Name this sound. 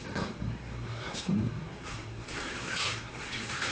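kitchenware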